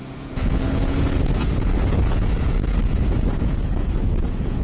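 Heavy wind buffeting on the microphone of a Honda CBR150R motorcycle at riding speed, with the bike's engine running under it. The buffeting cuts in abruptly about half a second in; just before that, the single-cylinder engine runs steadily at low speed.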